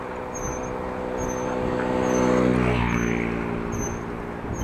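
A motor vehicle passing the bicycle: its engine hum grows louder to a peak about two and a half seconds in, then drops in pitch as it goes by, over steady road and wind noise.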